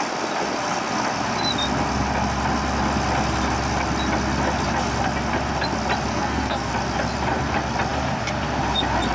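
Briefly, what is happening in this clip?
Shantui DH17C2 crawler bulldozer's diesel engine running steadily under working load.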